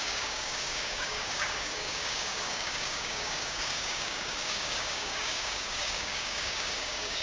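Steady splashing of a pond fountain, with a faint short bird call about a second in.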